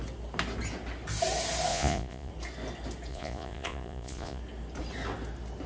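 Kitchen faucet running briefly into an empty tomato-sauce can, a short rush of water about one and a half seconds in, with faint clinks of the can being handled.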